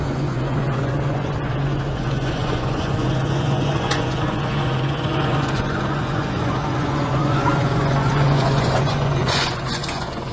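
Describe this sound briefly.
A vehicle engine running close by in a steady low drone that swells and eases.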